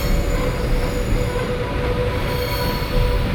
Dongda Rd., Hsinchu - Train traveling through
Train traveling through, Traffic Noise, Sony PCM D50 + Soundman OKM II